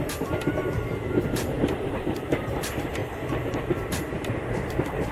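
Passenger train running along the track, heard from aboard: a steady wheel-on-rail rumble with scattered clicks and rattles.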